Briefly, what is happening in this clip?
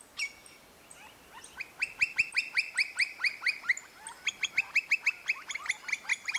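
Campo flicker calling.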